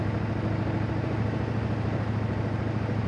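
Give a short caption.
Railroad motorcar (speeder) engine running steadily under way: a low drone that holds the same pitch and level throughout.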